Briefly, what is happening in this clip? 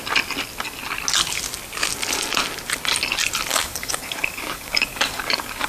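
Close-miked eating: biting and chewing fried chicken wings and rice, with frequent sharp crunches and crackles.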